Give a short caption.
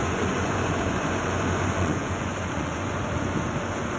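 Fiat 640 tractor's four-cylinder diesel engine running steadily under load, belt-driving a wheat thresher, with the thresher adding a steady rushing noise as wheat is fed in.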